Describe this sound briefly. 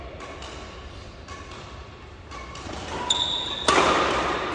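Badminton racket strikes on a shuttlecock during a doubles rally.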